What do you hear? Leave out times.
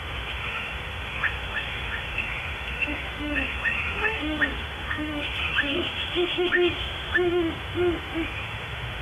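Great horned owl hooting: series of short, low hoots repeated through most of the stretch.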